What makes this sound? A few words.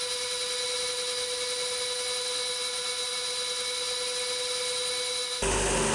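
angle grinder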